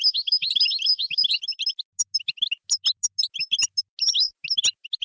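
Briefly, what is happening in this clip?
European goldfinch singing.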